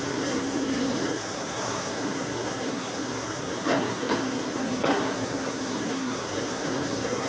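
Volvo EC750E high-reach demolition excavator running steadily with a droning engine and hydraulic hum while its demolition shears crush brickwork. A few sharp cracks of breaking brick come about halfway through.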